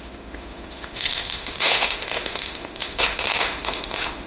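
A foil hockey card pack wrapper being torn open and crinkled by hand, in several rustling bursts starting about a second in.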